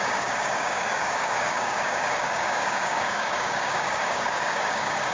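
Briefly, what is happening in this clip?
Gas torch flame hissing steadily as it fires powdered enamel onto copper pieces.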